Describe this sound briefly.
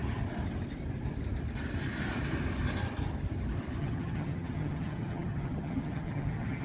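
Loaded freight cars (boxcars, covered hoppers and tank cars) rolling past at a grade crossing: a steady rumble of steel wheels on the rails, with scattered clatter and brief higher-pitched wheel noise.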